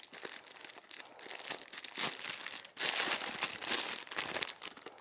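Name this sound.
plastic bag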